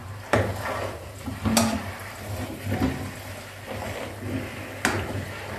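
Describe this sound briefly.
Slotted spatula scraping and knocking against a non-stick wok as stiff semolina halwa is stirred, with sharp knocks at irregular intervals. A soft sizzle from the halwa cooking on the flame runs underneath.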